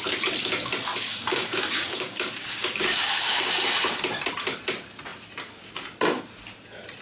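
Water splashing in a stainless-steel kitchen sink as a wooden spoon is rinsed under the tap, with the tap running steadily for about a second midway. Two sharp knocks near the end.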